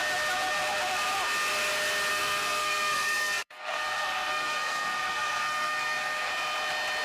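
Field sound of a large fire burning through wooden and tin-roofed structures: a loud, dense noise with a steady high whistling tone over it. It breaks off for an instant near the middle and stops shortly before the end.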